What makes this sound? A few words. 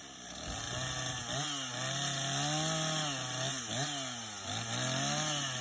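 chainsaw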